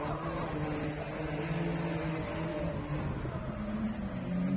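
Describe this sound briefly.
BMW drift cars on the track, engines revving hard, their pitch rising and falling again and again as the throttle is worked through the slides, over the screech of tyres.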